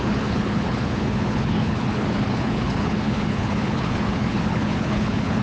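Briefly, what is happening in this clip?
Steady low drone of an idling fire engine, an even engine hum that does not change.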